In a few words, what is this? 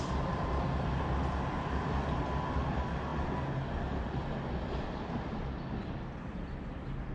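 tram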